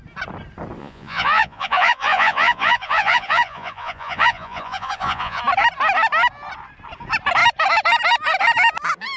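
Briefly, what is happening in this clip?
Geese honking.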